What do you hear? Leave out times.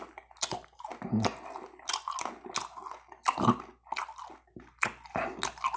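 Close-miked mouth sounds of chewing and sucking candy: a dense run of wet clicks and smacks with short pauses.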